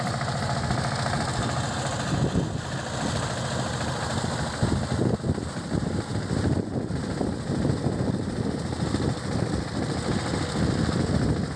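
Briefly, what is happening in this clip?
Single-cylinder diesel engine of a two-wheel power tiller running steadily under load while its cage wheels plough through flooded paddy mud.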